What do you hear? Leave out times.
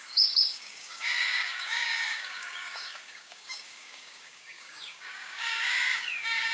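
Birds calling.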